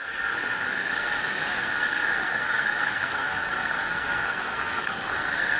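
Steady background noise: an even hiss with a thin high whine and no distinct events, apart from one faint tick about five seconds in.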